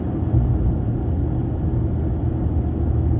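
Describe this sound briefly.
Steady cabin noise of a moving vehicle driving at road speed: an even low rumble of engine and tyres on the road.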